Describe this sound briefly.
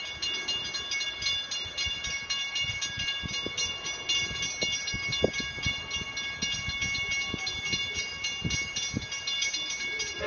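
Railroad grade-crossing bells ringing steadily while the gates are down, with a few scattered knocks, one sharp.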